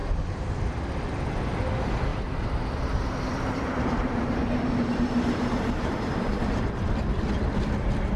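Road traffic going by: a steady rush with a low engine drone that is strongest from about two and a half to five and a half seconds in.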